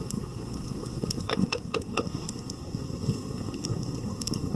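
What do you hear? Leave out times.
Wood campfire crackling softly.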